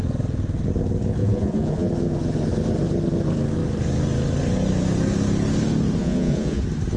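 ATV engine revving hard under load for about six seconds, its pitch rising and falling as it struggles, then easing off near the end. The attempt falls just short, which the rider puts down to the locker not engaging.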